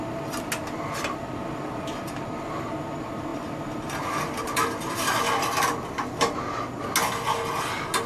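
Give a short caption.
Steady hum of running machinery with several steady tones.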